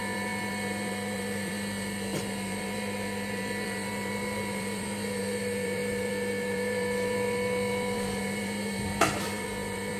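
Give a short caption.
Juki industrial sewing machine's motor running with a steady hum, broken by a few sharp clicks.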